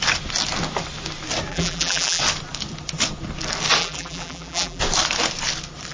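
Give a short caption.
Hands pressing, poking and pulling a thick, glitter-flecked slime, giving irregular crackling and tearing pops in clusters.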